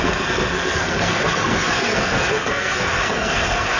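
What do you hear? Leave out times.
A train of coaches with an LNER A4 steam locomotive rolling past close by, wheels clicking and rumbling over the rail joints.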